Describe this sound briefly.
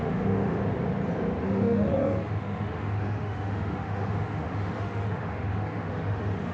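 Steady low background rumble and hum.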